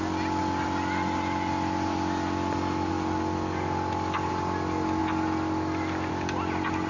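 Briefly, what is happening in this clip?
Concrete mixer's engine running at a steady speed.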